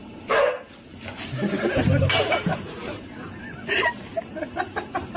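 A husky vocalising: a sharp bark about half a second in, then a longer wavering run of grumbling calls, and near the end a falling whine and a string of short yips.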